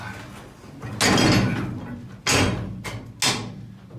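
Knocks and bangs from a yard wagon and a wooden board being handled. The loudest bang comes about a second in and takes nearly a second to die away. Two more bangs follow about a second apart, with a small knock near the end.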